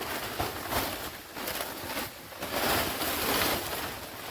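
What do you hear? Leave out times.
A large tarp rustling and crackling in repeated swishes as it is shaken out and hauled over a paracord ridgeline.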